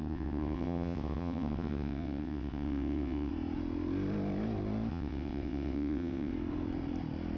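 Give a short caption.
Dirt bike engine running under load on a trail ride, its pitch rising and falling again and again as the rider works the throttle and gears.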